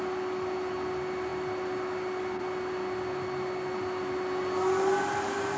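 Canister vacuum cleaner running steadily, a constant motor hum over a whirring rush of air, its nozzle sucking at a cat's fur. About five seconds in, the note wavers and a higher hiss comes in.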